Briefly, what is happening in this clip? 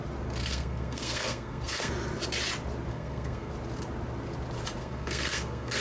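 A knife scraping butter across toast in short, scratchy strokes.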